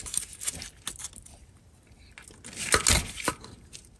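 Small clicks and scrapes of a screwdriver prying up the plastic locking clip on a crankshaft position sensor's wiring connector. A cluster of sharp clicks comes about three seconds in.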